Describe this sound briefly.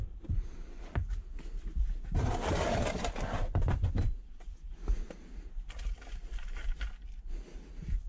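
Metal shovel scooping potting soil out of a plastic tub, with two long gritty scrapes of the blade through the soil and along the tub, and a few dull knocks as the blade hits the tub or tips soil onto the seedling trays.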